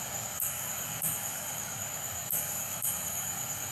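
Four computer mouse clicks in two pairs, each pair about half a second apart, over a faint steady hiss.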